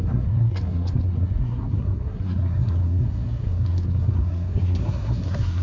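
A boat motor runs with a steady low hum. Near the end, water streams off a shrimp cast net as it is hauled up out of the water.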